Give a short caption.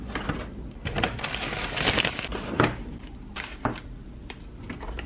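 Brown kraft paper shopping bag rustling and crinkling as items are pulled out of it: a run of short paper crackles.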